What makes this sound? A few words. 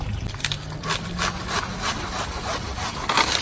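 banana stalk cutting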